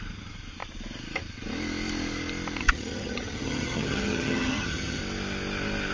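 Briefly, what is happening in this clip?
Dirt bike engine revving up and down as the throttle is opened and closed.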